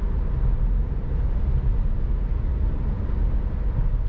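Steady road and engine noise inside the cabin of a car moving at highway speed: a low, even rumble.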